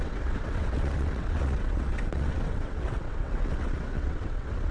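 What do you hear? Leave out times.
BMW R 1250 GS boxer-twin engine running as the bike is ridden, heard under heavy wind buffeting on the microphone.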